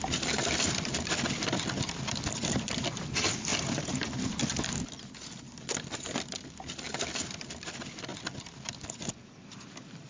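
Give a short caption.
Dry bamboo poles clacking and knocking against each other and against a wooden log frame as they are handled and laid in place.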